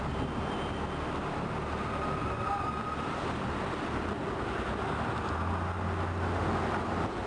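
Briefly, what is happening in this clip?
Motorboat engine running steadily as the boat cruises, a continuous low drone with a rushing noise over it.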